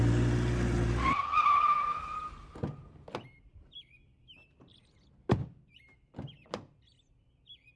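A road vehicle going past, cut off abruptly, followed by a drawn-out tone that glides slightly upward. Then come about five sharp knocks, with small birds chirping throughout.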